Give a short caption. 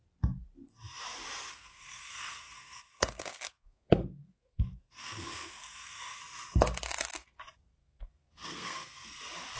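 Kinetic sand being sliced with a flat cutter, one slab after another.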